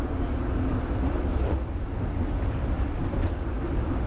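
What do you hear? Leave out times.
Penang Hill funicular railway car climbing, heard from the driver's cab: a steady low running rumble with a few faint clicks.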